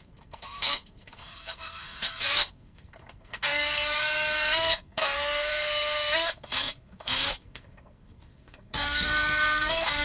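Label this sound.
drill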